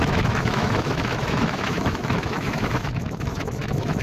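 Wind buffeting the microphone: a loud, steady rushing noise with crackling.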